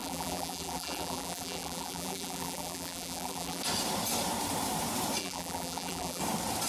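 Onions sizzling in a frying pan while a spatula stirs them, with many light scrapes and taps of the spatula against the pan.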